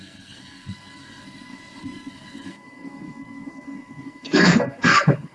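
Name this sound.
cough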